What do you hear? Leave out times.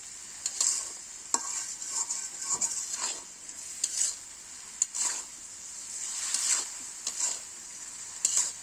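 Metal spatula stirring and scraping spiced mango pieces frying in oil in a metal karai, as mango pickle is cooked.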